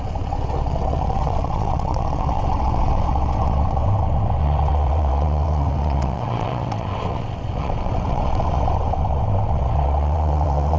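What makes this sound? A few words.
diesel engine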